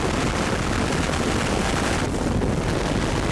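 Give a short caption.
Supercharged, fuel-injected Cobra V8 pulling hard at track speed, heard from the open cockpit under a loud rush of wind on the microphone.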